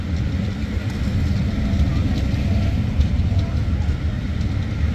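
Steam-hauled passenger coaches rolling past close by: a steady low rumble of wheels on the rails, with faint clicks over it.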